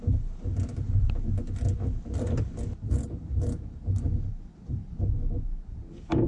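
Small clicks, taps and rattles of a hand working metal fittings at a boat fuel tank's pickup, with one sharper clack about six seconds in.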